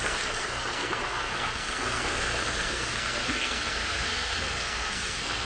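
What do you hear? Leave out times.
Mall fountain water splashing steadily.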